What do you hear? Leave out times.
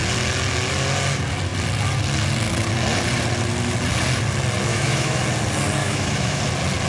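Many compact-car engines running and revving hard together in a demolition derby, with several sharp crunches as the cars ram each other.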